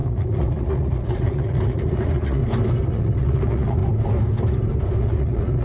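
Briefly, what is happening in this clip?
Ride-on miniature railway train running along its track, heard from the coach behind the locomotive: a steady low rumble of the locomotive and the wheels on the rails.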